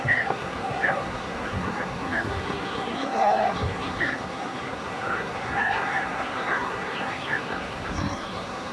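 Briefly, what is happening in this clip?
European bee-eater calling.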